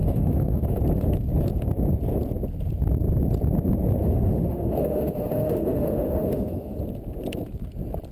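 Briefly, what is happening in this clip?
Strong wind buffeting the microphone: a loud low rumble that swells and drops in gusts, with footsteps in snow underneath.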